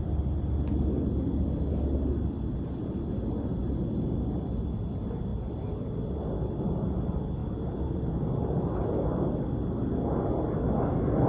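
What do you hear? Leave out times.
A steady chorus of insects, an evenly pulsing high trill.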